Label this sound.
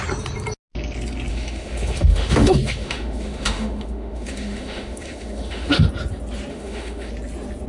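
water tap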